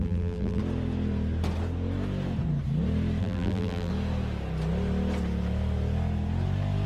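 Polaris RZR XP side-by-side's twin-cylinder engine running under load as it crawls over rocks, the revs mostly held steady with brief dips and pick-ups, about two and a half seconds in and again near the end. A few sharp knocks sound over it.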